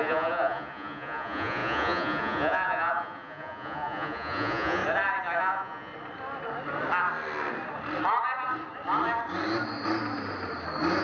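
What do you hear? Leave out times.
Drag-racing pickup trucks, a Toyota Hilux Vigo and an Isuzu D-Max, revving their engines with tyre squeal from wheelspin, mixed with people talking.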